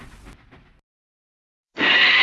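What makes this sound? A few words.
toy train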